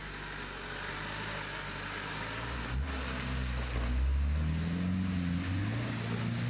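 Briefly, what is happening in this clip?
Off-road 4WD SUV engine revving, its pitch rising and falling repeatedly and growing louder as the vehicle drives through a muddy, water-filled rut.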